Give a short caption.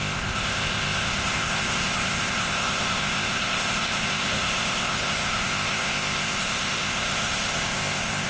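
Tractor engine running steadily, driving a Montecor chopper-mixer through its power take-off as it chops vegetables, leaves, branches and straw; an even, unbroken drone with no change in speed.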